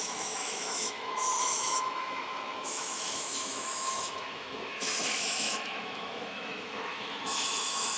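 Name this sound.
aerosol spray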